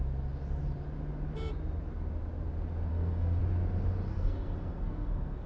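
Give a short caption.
Low steady engine and road rumble heard from inside a moving car.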